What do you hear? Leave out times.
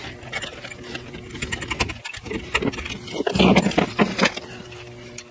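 Rustling and light clicking of current-transformer wires being handled and pulled through a metal conduit fitting.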